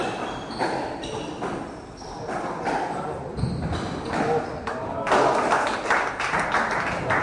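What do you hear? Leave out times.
A squash rally: the rubber ball cracks off the rackets and smacks against the court walls again and again in sharp, irregular hits that echo in the hall. Voices murmur underneath.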